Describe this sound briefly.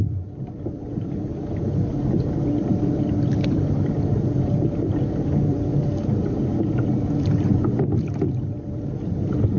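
Steady low rumble of wind and water against a fishing kayak, picked up by a camera mounted on the boat.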